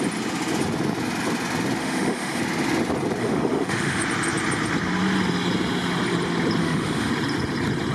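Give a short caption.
Off-road 4x4 engine sound in deep peat-bog mud.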